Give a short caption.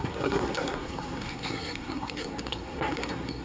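Spinning reel cranked to retrieve a lure: a faint mechanical whirr with a few sharp clicks.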